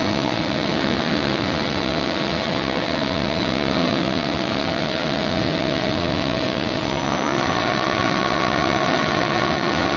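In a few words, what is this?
CNC lathe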